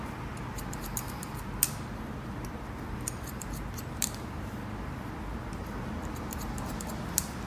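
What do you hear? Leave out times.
Hairdressing scissors snipping through wet hair: small clusters of sharp blade clicks.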